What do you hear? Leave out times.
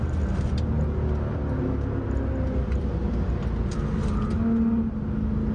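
Mercedes C63 AMG's 6.2-litre V8 heard from inside the cabin, its pitch rising and falling again and again as it accelerates and eases off.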